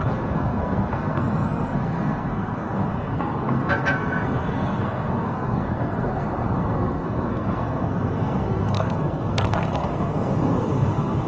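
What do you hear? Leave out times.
Busy road traffic: a steady mix of engine and tyre noise from passing cars and trucks, with a few brief sharp sounds here and there.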